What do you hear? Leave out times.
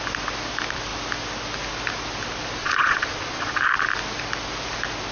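Adult maize weevil chewing inside a maize kernel, picked up by a high-sensitivity sensor.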